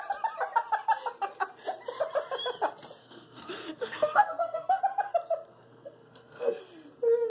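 A boy laughing hard in quick, broken bursts for about six seconds. Near the end, a drawn-out, slightly falling vocal cry, with two sharp knocks in the middle of it.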